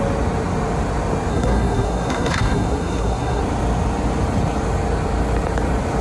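New York City subway L train rumbling along the track: a steady low rumble with a single sharp clack about two and a half seconds in.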